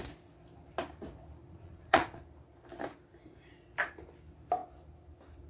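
A series of about nine irregular light knocks and clicks from a person in work boots stepping up to the mower and handling a plastic jug of motor oil at its filler funnel.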